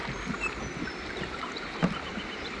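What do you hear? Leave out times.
River water running and lapping around a drifting raft.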